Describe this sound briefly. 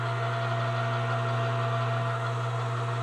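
Metal lathe running with a steady motor hum as a bit fed from the tailstock bores into a steel part spinning in the chuck, with cutting noise over the hum.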